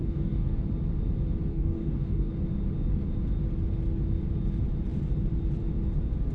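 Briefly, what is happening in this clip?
Airbus A320 cabin noise on the ground: the engines at idle give a steady low rumble with a constant hum and a faint high whine over it, with no change in power.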